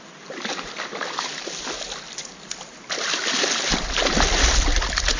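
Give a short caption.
A hooked steelhead thrashing and splashing at the river surface as it is played close and brought to the net, over the steady hiss of flowing water.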